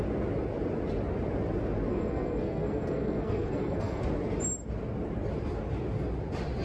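Vintage R9 subway car running at speed, a steady loud rumble of wheels on rail, with a brief drop in level about four and a half seconds in.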